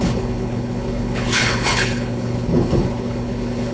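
Kitchen clatter out of sight: one sharp clack about one and a half seconds in, a smaller one just after, and a couple of duller knocks near the three-second mark. A steady low hum runs underneath.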